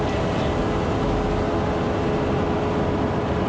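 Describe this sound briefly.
Concrete mixer truck backing up.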